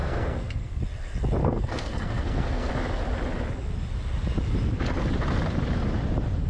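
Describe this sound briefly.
Wind buffeting the microphone on a fast mountain bike descent, over the hiss and crunch of knobby tyres rolling on dry dirt and loose gravel. A few sharp knocks from the bike are heard over the bumps.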